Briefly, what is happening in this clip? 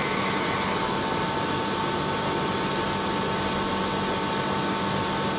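CNC lathe running while turning a steel shaft for a screw-compressor rotor: a steady machine noise with a constant whine.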